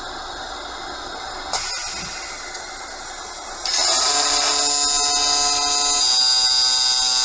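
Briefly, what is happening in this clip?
Robotic arc welding cell: low background hiss with a few clicks.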